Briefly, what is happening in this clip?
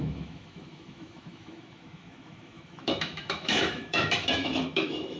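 Metal kitchenware clattering.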